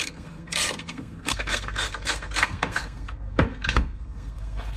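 Ratchet wrench working the strut top-mount nuts, a run of rasping clicks and scrapes, with two louder metal knocks between three and four seconds in.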